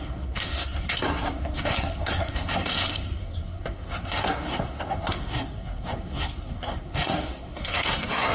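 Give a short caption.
Irregular clicks, clinks and knocks of hand tools on metal pipe: a wheel-type tube cutter worked around blue aluminium compressed-air pipe, and the cut lengths and fittings handled. A steady low hum runs underneath.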